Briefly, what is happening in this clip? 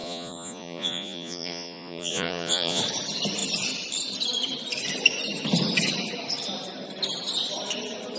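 Basketball game sounds in a gym: sneakers squeaking in short high chirps on the court floor, with scattered sharp knocks of the ball bouncing and players' voices underneath.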